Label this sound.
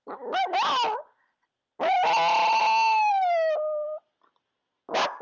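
dog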